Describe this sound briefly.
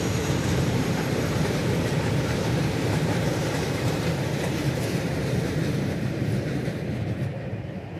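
Container flat wagons of a freight train rolling past: a steady rumble of wheels on rail.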